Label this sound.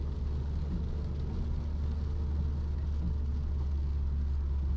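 car engine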